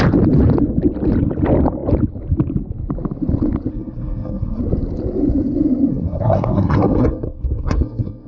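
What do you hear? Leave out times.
Rushing whitewater splashing against an inflatable kayak as it is carried through rapids.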